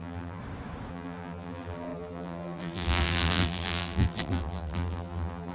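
A low steady hum, then about a second of plastic wrap rustling, followed by two sharp knocks and a few lighter clicks as a car's trunk floor panel is lifted.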